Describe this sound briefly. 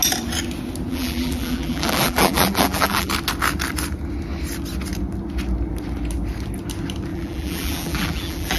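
A kitchen knife cutting through crisp, cookie-crusted choux puffs on a wooden board.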